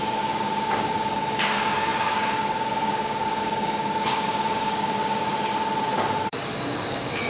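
Compound air-bubble film machine running: a steady whine over a hiss of air, with the hiss swelling sharply twice, about one and a half and four seconds in. Near the end the sound cuts to a different steady machine noise with a high-pitched tone.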